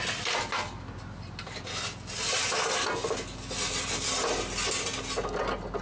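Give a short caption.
Metal charcoal chimney starter clanking against the steel body of a Weber Go Anywhere grill as it is lifted and tipped, and lit briquettes tumbling out and clattering onto the charcoal grate.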